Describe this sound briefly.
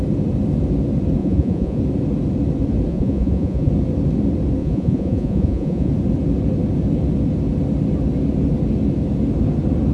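Steady cabin rumble of an Airbus A320 climbing after takeoff: jet engine and airflow noise heard from a seat over the wing, with a faint steady hum of engine tones above the low roar.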